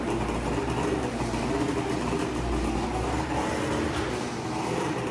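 Polaris Pro RMK 800 mountain snowmobile's two-stroke engine running steadily in a shop.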